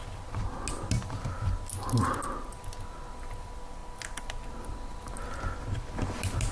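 Irregular sharp clicks and light knocks, unevenly spaced, over a low rumble with a faint steady high tone underneath.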